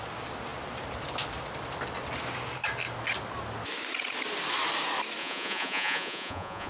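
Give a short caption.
A small recumbent tricycle being ridden on concrete, giving scattered light clicks and rattles over a low steady background hum.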